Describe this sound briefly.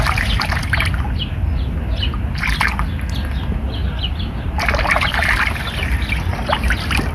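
Two ducklings splashing and paddling in a shallow plastic paddling pool, the water sloshing and dripping in short, scattered splashes.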